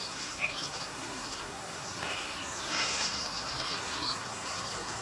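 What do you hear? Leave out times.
Small songbirds chirping and trilling in short, high-pitched phrases over a steady background hiss.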